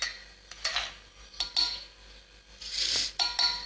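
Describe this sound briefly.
A plastic measuring spoon tapping and scraping against a steel bowl and a stainless-steel mixer jar as powdered sugar is scooped and tipped in: a handful of light, separate clicks, with a short scrape a little before the last two taps.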